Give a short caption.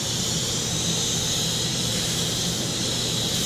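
A gravity-feed airbrush fitted with a 0.5 mm nozzle hisses steadily as it sprays solvent-based metallic flake paint, with a steady low hum underneath.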